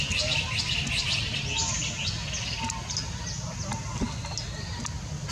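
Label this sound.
animal chirps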